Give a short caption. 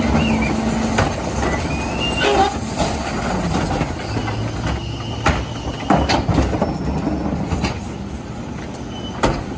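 McNeilus rear-loader garbage truck running at the curb, with plastic recycling carts knocking and banging against the hopper as they are tipped by hand.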